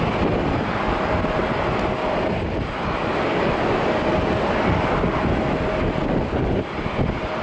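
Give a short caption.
Airliner jet engines running, heard from inside the cabin: a steady rumble with a faint steady whine.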